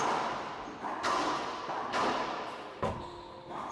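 Racquetball rally: the rubber ball struck by racquets and hitting the court walls, about one sharp crack a second, each followed by a long booming echo in the enclosed court.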